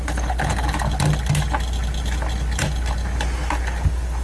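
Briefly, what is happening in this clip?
Irregular clicks and ticks from a Sony D-142CK Discman portable CD player being handled, its plastic buttons pressed and case gripped, over a steady low hum. The player is skipping while it plays the disc.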